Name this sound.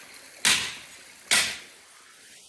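bamboo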